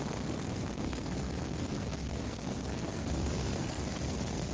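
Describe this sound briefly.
Loud, steady noise of a C-130 Hercules' four turboprop engines and the rushing slipstream, heard from aboard the aircraft in flight, with wind on the microphone.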